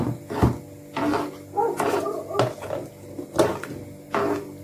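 Long metal spoon stirring tomato gravy in a saucepan, knocking and scraping against the pot in a run of short, irregular clinks.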